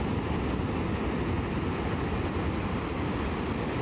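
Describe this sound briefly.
Ocean surf: waves breaking and washing up the beach in a continuous loud rush, with no lulls.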